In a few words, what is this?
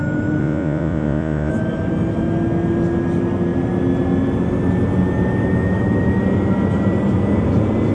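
turboprop engine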